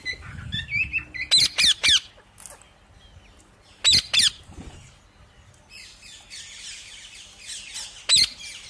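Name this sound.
parakeet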